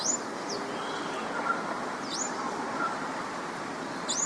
SQN 303 - Bloco F - Brasília, Brazil - AQN 303 - Bloco F - Brasília, Brazil
ambient sound in SQN 303 - Brasília, Brazil - WLD